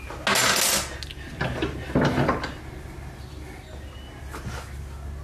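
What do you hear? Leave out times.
Hammer blows on a small steel shaft and bearing cartridge held in a bench vise.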